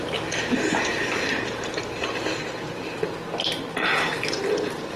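Close-up eating sounds: soft chewing and small mouth clicks, then a louder bite into a fried chicken wing about three and a half seconds in.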